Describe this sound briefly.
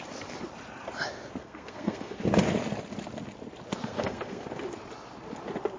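A wet keepnet being hauled out of the water and its catch of fish tipped into a weigh sling: water sloshing and dripping.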